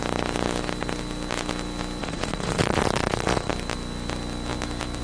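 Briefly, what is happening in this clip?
Steady low electrical hum with a faint high-pitched whine, broken by irregular crackles and pops: the background noise of an old broadcast recording.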